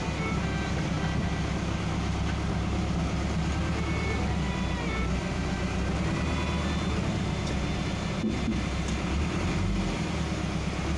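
Motor vehicle engine running steadily, with two short sharp knocks about eight and a half seconds in.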